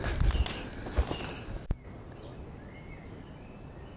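Rustling and snapping of brush and footsteps pushing through dense undergrowth, with a handful of sharp cracks in the first two seconds. It then drops to quiet woodland ambience with small birds chirping.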